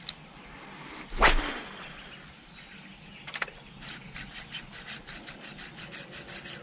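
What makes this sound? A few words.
fishing reel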